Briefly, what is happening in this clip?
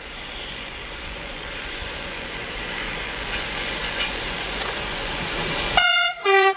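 Electric freight train running past on the rails.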